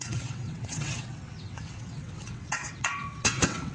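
Metal spoon scraping and clinking against a large stainless steel bowl while a chopped vegetable salad is mixed, with a few scattered clinks and then several short ringing strikes in the last second and a half. A low steady hum runs underneath.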